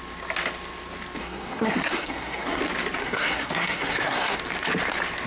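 Crunching and clattering on a rocky, root-strewn forest trail: a single knock about half a second in, then a dense run of clicks and rattles for about three and a half seconds, over a faint steady hum.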